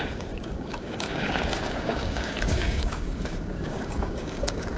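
Thick canned boiled azuki beans sliding and plopping out of a metal can into an aluminium pot, with scattered small clicks of the can against the pot rim, over a steady hiss.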